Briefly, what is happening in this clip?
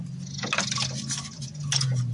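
A hand tool clicking and ticking against metal on a truck's throttle body, in irregular light clicks, over a steady low hum.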